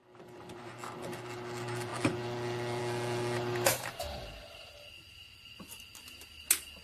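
Grizzly G1007 mill-drill running while a step drill cuts a hole in a muffler's perforated core tube. The motor hum builds steadily and stops about four seconds in. A few sharp clicks follow as the tube is handled.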